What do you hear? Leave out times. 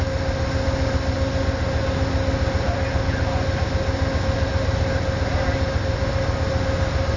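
Diesel locomotive running steadily.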